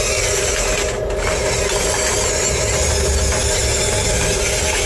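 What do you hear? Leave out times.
Small electric motors and gearing of a radio-controlled Cat 963 track loader whirring as it drives and raises its bucket, over a steady hum.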